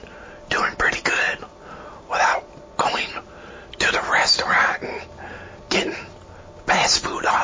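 A man whispering in short phrases with brief pauses between them.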